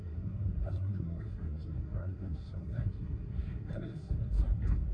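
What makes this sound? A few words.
car interior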